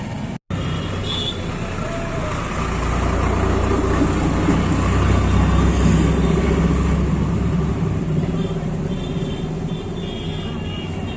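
Busy street traffic noise. A passing motor vehicle's low engine rumble swells from about two and a half seconds in and fades by about nine, and the sound breaks off completely for an instant about half a second in.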